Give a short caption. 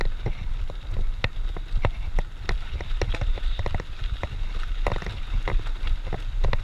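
Mountain bike ridden fast down a leaf-covered dirt trail: a steady low wind rumble on the camera with dense, irregular crackling and clattering as the tyres run over the ground and the bike jolts over bumps.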